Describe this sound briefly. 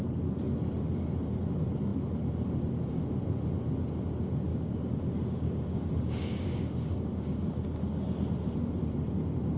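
Van Hool NewA360 city bus heard from inside the cabin while driving at speed: a steady low engine and road rumble.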